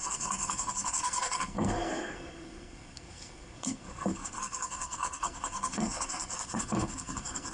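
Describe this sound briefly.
A small paintbrush scrubbing acrylic paint onto a painting board in a rapid, scratchy patter of short strokes.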